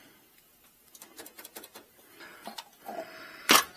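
Irregular small clicks and taps of metal parts and hand tools during work on an engine's carburetor and throttle linkage, with one sharper click near the end.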